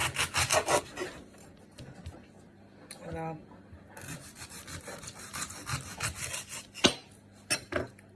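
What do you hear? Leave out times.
Serrated knife sawing through a leek on a wooden chopping board in two runs of quick back-and-forth strokes.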